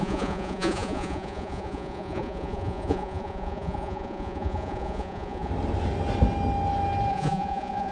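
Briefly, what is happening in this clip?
SMRT C651 train: a hiss of air as the doors close, a steady low rumble.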